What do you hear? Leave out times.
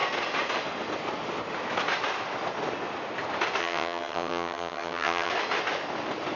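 Freight cars of a BNSF intermodal train, truck trailers on flatcars, rolling past with a steady rumble.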